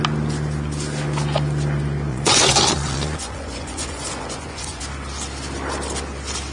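A snowboard lands with a loud scraping thud in the snow close by, about two seconds in. Then footsteps crunch through wet, slushy snow, coming closer. A steady low hum runs underneath and stops shortly after the impact.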